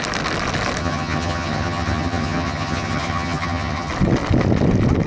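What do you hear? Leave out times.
Outdoor wind noise rushing on the microphone.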